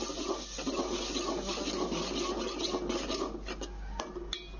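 Steel spoon stirring and scraping onion, garlic and ginger paste in an aluminium pot over the sizzle of frying oil. A run of sharp clinks of spoon on pot near the end.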